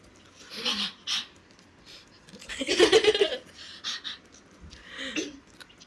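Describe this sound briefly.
Two women laughing in several short, breathy bursts.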